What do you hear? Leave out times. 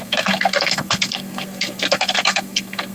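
Typing on a computer keyboard: quick runs of key clicks in bursts, broken by short pauses, over a faint steady low hum.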